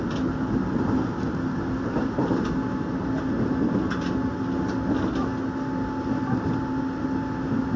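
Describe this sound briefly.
Interior running noise of a Seoul Line 1 rheostat-controlled electric train at speed: a steady rumble of wheels on rail with a steady low hum. A few light clicks come through over it.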